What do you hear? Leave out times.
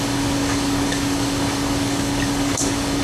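Scattered small clicks and taps as parts of a Kodak Retina IIIc's rangefinder are handled and seated on the camera's top plate.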